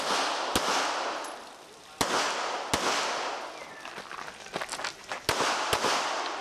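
Pistol shots fired rapidly during a practical shooting stage: about eight shots, mostly in quick pairs with pauses of a second or two between groups while the shooter moves, each shot followed by a fading echo.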